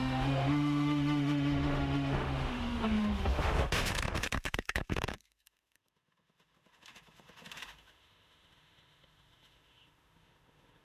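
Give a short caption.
Kawasaki Ninja 150 two-stroke single-cylinder engine running at speed.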